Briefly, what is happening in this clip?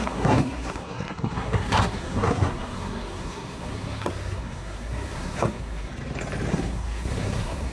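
Tata Tiago hatchback's engine running under load as the car creeps up a rocky dirt slope, a steady low rumble, with several sharp knocks and clicks from the tyres and underbody on the stones.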